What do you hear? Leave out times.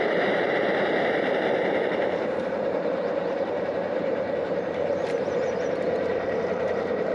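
Scattered short chirping calls over quiet surroundings.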